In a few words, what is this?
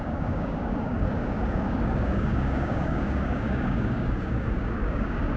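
road traffic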